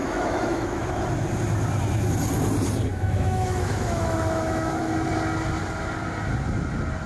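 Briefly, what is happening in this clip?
Double-stack intermodal freight train rolling past close below: a steady, loud rumble of wheels and cars on the rails.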